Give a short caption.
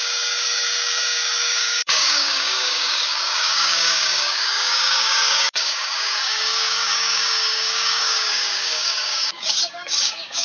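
Angle grinder fitted with a sanding disc running hard against wood, its pitch sagging and wavering as it is pressed into the handle.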